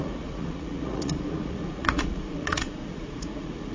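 A few scattered keystrokes on a computer keyboard, short sharp clicks spread a second or so apart, over a faint low hum.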